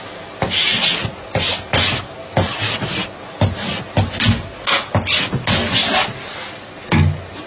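Chalk scratching and tapping on a blackboard in a run of short strokes as an equation is written out, with a louder knock near the end.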